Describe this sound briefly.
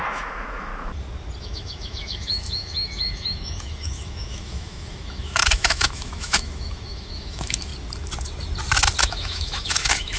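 Small birds chirping in short repeated trills, with scattered sharp clicks and crunches close by as a folding knife cuts an apple open and the halves are handled.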